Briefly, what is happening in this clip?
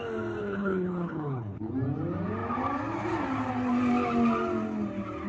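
Lamborghini Huracán's V10 revving up and down over and over as the car spins donuts, with its rear tyres screeching against the pavement.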